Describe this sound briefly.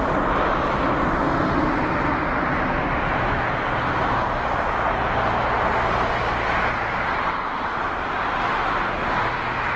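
Twin jet engines of an Airbus A330-300 airliner at takeoff thrust during the takeoff roll.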